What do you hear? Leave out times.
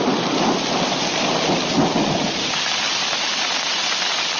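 Heavy rain drumming steadily on a tent.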